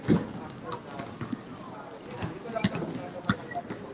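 Several basketballs bouncing on a concrete court, irregular thuds from different balls, under children's voices.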